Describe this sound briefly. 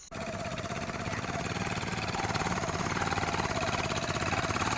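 A steady, high insect chorus with a fast pulsing trill.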